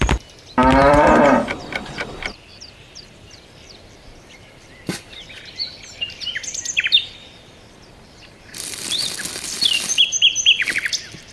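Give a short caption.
Cow mooing.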